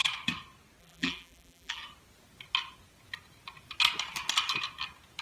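Small plastic toy cars clicking and clacking together as they are handled: a scattered run of light clicks, with a quicker cluster about four seconds in.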